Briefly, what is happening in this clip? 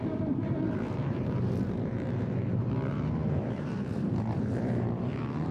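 Motocross dirt bike engines running, a loud steady drone.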